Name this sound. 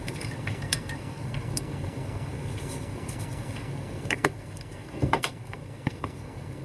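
painting supplies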